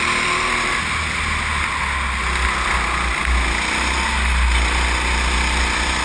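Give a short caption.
Go-kart engine heard from a camera mounted on the kart as it laps the track.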